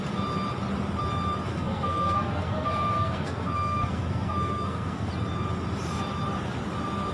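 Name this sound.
reversing alarm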